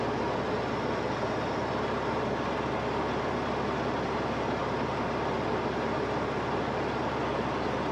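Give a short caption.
Heavy diesel machinery running steadily at working speed during a winch recovery.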